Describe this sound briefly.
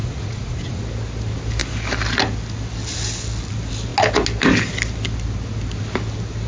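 Small plastic cases handled and opened by hand, with scattered clicks, rattles and crinkles.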